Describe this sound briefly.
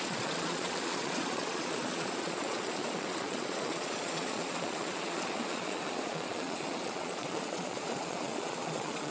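Shallow mountain stream rushing and splashing over rocks and pebbles: a steady, even rush of running water.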